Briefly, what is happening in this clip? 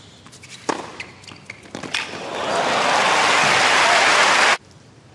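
Tennis rally.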